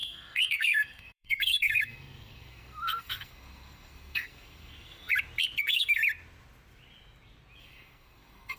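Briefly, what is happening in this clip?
Red-whiskered bulbul singing short, loud whistled phrases, about seven in all.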